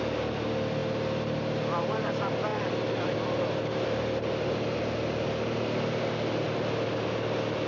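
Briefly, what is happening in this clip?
Light aircraft's engine and propeller droning steadily in flight, heard from inside the cabin, with a steady hum of several fixed tones.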